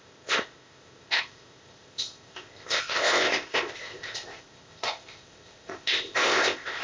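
Crackling and crinkling of a plastic snack packet being handled, in irregular bursts with sharp single crackles between, loudest about two and a half seconds in and again between five and a half and six and a half seconds in.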